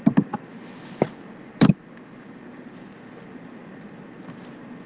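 A few sharp computer keyboard key clicks: a quick pair, two fainter taps, then one more sharp click about two seconds in.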